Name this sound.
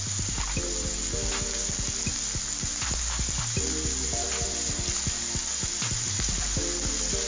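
frying onions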